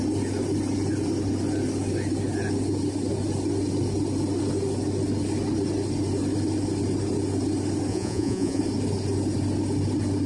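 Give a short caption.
Airliner cabin noise during the climb after takeoff: the steady drone of the jet engines and rushing air, with a constant low hum.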